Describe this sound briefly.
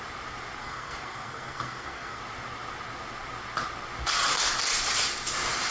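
Hands handling trading cards and their plastic holders and packaging: scattered crinkling and clicking.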